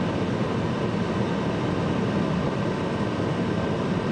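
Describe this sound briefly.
Steady flight-deck noise of a Boeing 757-200ER on final approach: a loud, even rush of air and engine sound with a thin high whine running through it.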